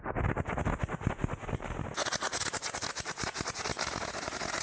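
Small solid-fuel rocket motor burning on a 3D-printed rocket boat as it shoots across the water: a continuous rough, crackling hiss that turns brighter and harsher about two seconds in.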